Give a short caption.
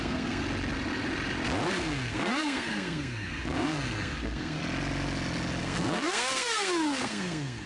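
Yamaha R6 inline-four with an Akrapovič titanium exhaust, revved repeatedly in short blips that rise and fall quickly.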